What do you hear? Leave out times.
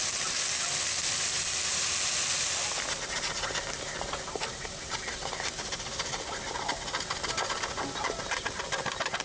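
Ground meat frying in a hot pan, a loud steady sizzle.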